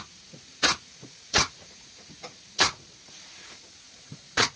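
Pneumatic brad nailer firing five times at irregular intervals, driving brads into the wooden runner strips of an MDF sled. Each shot is a sharp crack with a brief puff of exhaust air, over a steady faint hiss of air.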